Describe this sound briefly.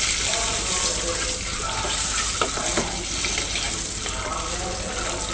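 Hard-boiled eggs frying in hot oil in a non-stick pan: a steady sizzle, with a few light clicks as they are turned.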